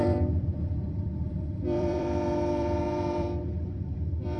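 CSX freight train's diesel locomotive air horn blowing in separate blasts for a grade crossing: one ends about half a second in, a second lasts about two seconds, and a third starts near the end. Under it, the low steady rumble of the passing diesel locomotives and freight cars.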